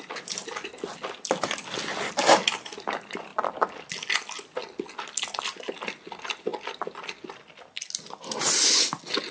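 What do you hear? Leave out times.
Close-miked eating of jjajang-jjamppong ramen noodles. Several louder noisy slurps of noodles stand out among continual wet chewing and crunching.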